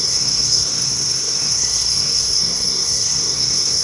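Corded electric hair clippers running with a steady buzz while trimming a man's beard and brow line.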